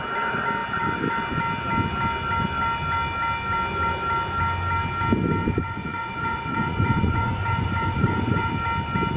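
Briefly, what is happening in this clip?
Level crossing warning bells ringing steadily on a regular beat as a Tasrail freight train hauled by TR class diesel locomotives approaches.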